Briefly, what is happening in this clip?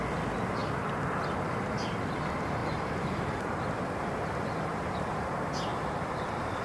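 Outdoor ambience.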